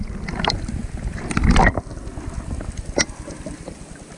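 Muffled underwater water noise around a submerged action camera, with a few sharp clicks; it grows quieter after about two seconds.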